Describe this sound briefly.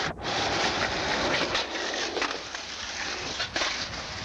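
Skateboard wheels rolling over rough concrete: a loud, steady, gritty rumble on the camcorder's mic, with scattered clacks of boards on the pavement.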